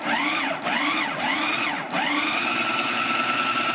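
Hamilton Beach food processor motor whining through a string of quick pulses, its pitch rising and falling with each, then held on steadily for about two seconds before stopping near the end. The blade is churning a thick corned beef and cream cheese mixture.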